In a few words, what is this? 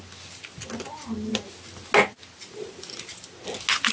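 screwdriver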